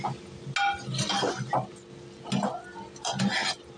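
Metal ladle stirring and scraping chunks of meat in a masala inside a metal pressure-cooker pot. It clinks against the pot several times, most sharply about half a second in.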